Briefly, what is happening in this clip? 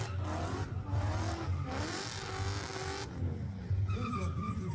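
BMW E30 drift car doing a smoky burnout and sliding, its engine revving up and down over and over while the rear tyres squeal.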